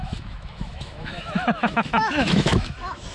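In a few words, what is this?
children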